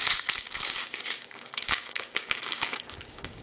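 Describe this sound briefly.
Foil trading-card pack wrapper torn open and crinkled by hand.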